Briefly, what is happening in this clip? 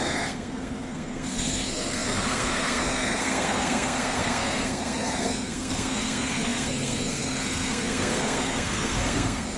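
Compressed-air spray gun hissing steadily as colour is sprayed onto foam shoe soles, with a steady low hum underneath.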